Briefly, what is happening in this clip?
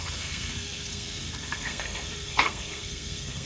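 Chickens calling in the background.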